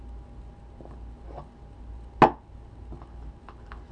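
Small cardboard gift boxes handled on a tabletop: light taps and clicks, with one sharp knock about two and a half seconds in, over a faint steady hum.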